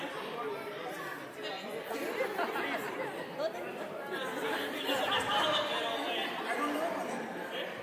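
Many young people's voices talking at once in a large hall: steady, overlapping chatter with no single voice standing out.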